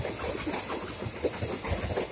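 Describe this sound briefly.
Passenger coaches of an express train rolling past at speed, their wheels clattering over the rail joints in a steady rattle.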